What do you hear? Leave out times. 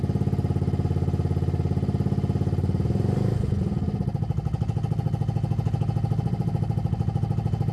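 Benelli Velvet scooter engine running without an airbox or air filter while it warms up, idling with a steady pulse.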